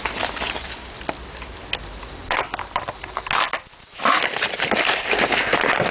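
Paper crinkling and rustling as a magazine page is unfolded, mixed with the knocks of handling. Two sharp knocks come about two and a half and three and a half seconds in, and the rustling grows dense in the last few seconds.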